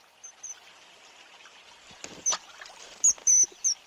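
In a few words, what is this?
kingfisher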